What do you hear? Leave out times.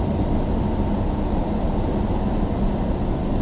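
Car driving, heard from inside the cabin: a steady low rumble of engine and road noise that holds even throughout.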